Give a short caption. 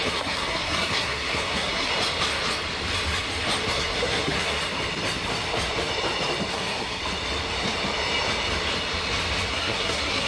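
JR Freight container train of Koki flat wagons rolling past at steady speed, wheels clacking over the rail joints.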